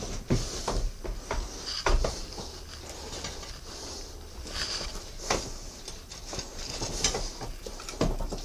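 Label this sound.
metal parts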